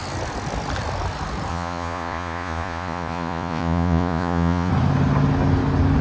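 Low engine hum that grows steadily louder from about halfway through, over faint outdoor background noise.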